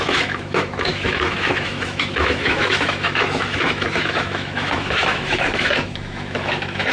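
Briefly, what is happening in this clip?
Cardboard box of children's paint pots being handled and opened: rustling and scraping of card and paper, with many small clicks and knocks as plastic paint pots are taken out and set down on the paper-covered table.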